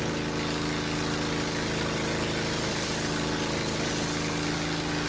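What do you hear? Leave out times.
Gas-engine pressure washer running steadily at full pressure while a 14-inch Whirl-a-Way surface cleaner sprays onto concrete: an even engine hum under a constant water hiss.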